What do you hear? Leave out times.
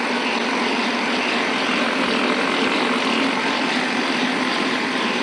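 Snack-food extrusion machinery running: electric motors and the extruder's screw drive make a steady mechanical whir with several high steady whining tones over it.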